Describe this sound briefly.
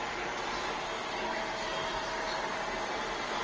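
Handheld blow dryer running steadily, blowing on hair.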